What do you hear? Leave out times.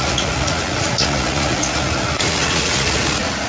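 Hot oil sizzling with a few small pops as a batch of pork deep-fries, over a steady low hum.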